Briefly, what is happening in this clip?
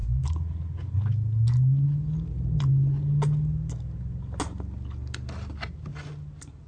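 Close-up mouth sounds of eating instant cup noodles off a fork: chewing and slurping.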